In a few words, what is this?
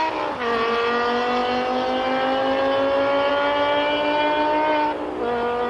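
car engine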